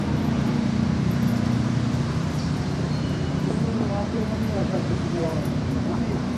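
Outdoor ambience: a steady low hum with faint distant voices around the middle.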